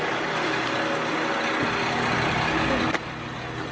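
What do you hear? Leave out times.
KiHa 110 diesel railcar standing at the platform with its engine idling, a steady hum.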